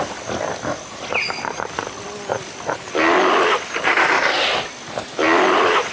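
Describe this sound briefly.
Greater one-horned rhinos mating: scattered rustling and knocks.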